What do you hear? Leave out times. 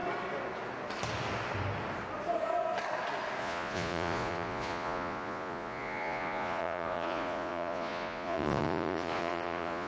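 Ice hockey game in an indoor rink: spectators talking throughout, with sharp knocks and slams at intervals as the puck and sticks hit the boards and glass.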